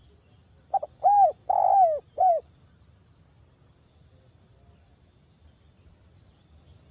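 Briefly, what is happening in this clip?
Spotted dove (tekukur) cooing.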